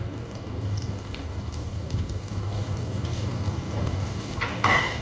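Butter melting and sizzling in hot refined oil in a non-stick kadai, a steady soft frothy hiss over a low hum, with a brief sharper sound near the end.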